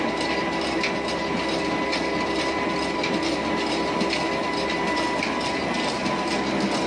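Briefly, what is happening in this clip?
Old stationary diesel engine running steadily while driving a flour mill through flat belts: a continuous dense mechanical clatter of engine, belts and pulleys, with a steady whine underneath.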